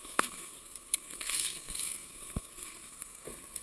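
Salt being sprinkled over beef on a barbecue grill: faint crackling and scattered light ticks, with a soft knock about two and a half seconds in.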